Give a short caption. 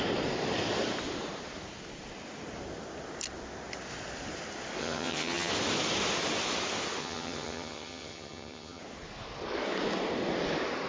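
Small sea waves breaking and washing up a sandy beach.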